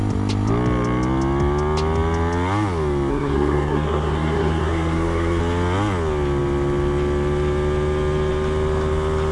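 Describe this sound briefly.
Tuned Honda CB motorcycle's four-stroke single accelerating hard on a test run.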